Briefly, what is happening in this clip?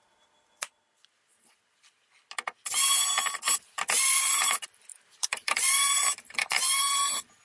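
Cordless electric screwdriver whirring in short bursts, one after another, backing out the screws of a PS5's metal shield plate. A few light clicks come first.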